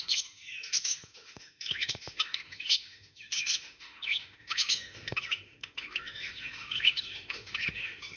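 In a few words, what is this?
budgerigar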